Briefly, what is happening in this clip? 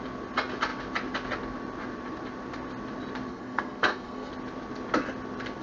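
A plastic package of ground meat being handled and opened: scattered sharp crackles and clicks in short runs, over a faint steady hum.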